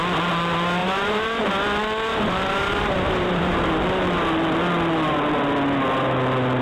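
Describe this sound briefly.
TM KZ10C 125 cc two-stroke shifter kart engine, recorded loud from on board.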